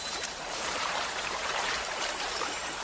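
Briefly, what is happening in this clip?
Water splashing and trickling around a swimming beaver.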